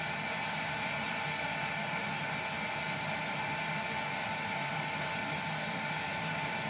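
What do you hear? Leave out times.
Heat gun running steadily: a constant rush of hot air with a steady fan whine. It is blowing onto the face of a colour CRT to soften the bond under its safety lens and move the air pockets beneath it around.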